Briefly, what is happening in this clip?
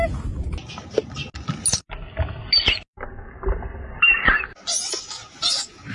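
Macaques squealing.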